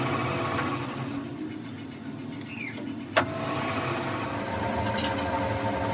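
Engine lathe turning a crankshaft, its motor and gearing humming steadily. The hum drops away for about two seconds, with a few faint squeaks. A single sharp click comes about three seconds in, and the hum picks back up.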